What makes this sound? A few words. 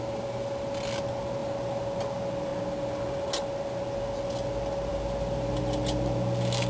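wrench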